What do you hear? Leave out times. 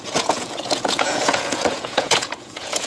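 Clear-plastic and cardboard doll box being handled and pulled open: crinkling and scraping with several louder sharp snaps and clicks.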